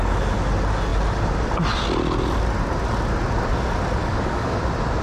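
Steady rushing noise of a flowing river, with wind rumbling against the microphone. About one and a half seconds in there is one brief rising sound.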